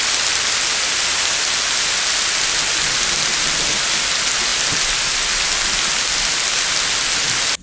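Rain falling steadily, a dense, even hiss that cuts off abruptly near the end.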